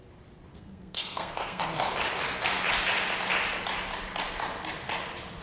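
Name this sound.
applause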